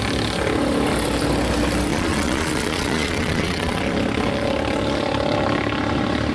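Racing go-kart engines running at speed in a steady drone, the pitch shifting slightly as the karts go through the corners.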